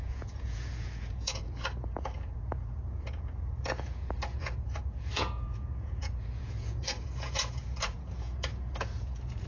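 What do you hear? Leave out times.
Scattered sharp metallic clicks and clinks of hand tools and the oil-pan drain plug being handled, as the drain plug goes back into the pan.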